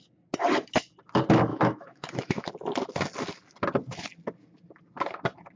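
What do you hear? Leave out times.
A trading-card box and its foil pack being torn open by hand.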